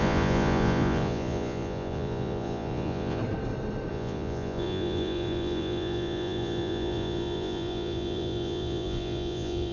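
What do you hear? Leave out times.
Road and wind noise of a car at highway speed, heard from inside the cabin.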